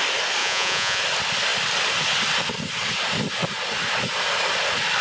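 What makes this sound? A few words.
steam locomotive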